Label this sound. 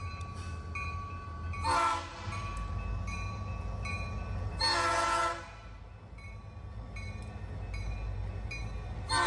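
train horn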